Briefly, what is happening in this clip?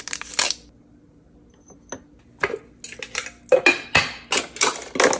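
Clicks and rustles of packaging and a capsule jar being handled.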